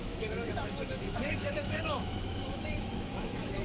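Steady low rumble inside a crowded Mexico City Metro car, with passengers' voices heard in short snatches over it.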